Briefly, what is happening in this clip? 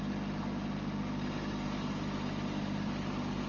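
Compact tractor engine running steadily while the tractor is driven, heard close from the operator's seat.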